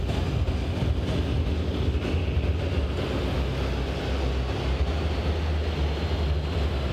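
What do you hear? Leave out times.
Steady low diesel-engine rumble from a scale RC truck's engine sound module, over the hall's background din.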